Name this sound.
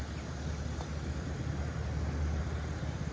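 golf club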